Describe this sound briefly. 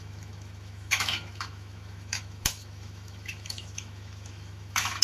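Eggs cracked against the rim of a kadai and dropped onto noodles: a few scattered sharp taps and soft wet sounds.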